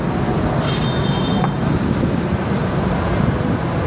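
Steady low rumble of nearby road traffic, with a brief faint high squeal about a second in.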